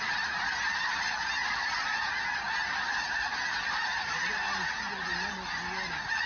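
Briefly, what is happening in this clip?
A huge flock of snow geese calling without a break, a dense wall of honking and yelping.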